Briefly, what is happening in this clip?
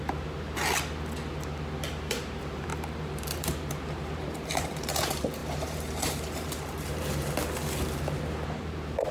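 A trading-card blaster box being opened by hand: scattered crinkles, tears and rustles of cardboard and the cellophane wrapping of the packs inside.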